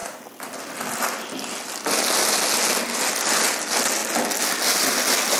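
Clear plastic wrapping crinkling as a pistol is pulled out of it by hand, faint at first and clearly louder from about two seconds in.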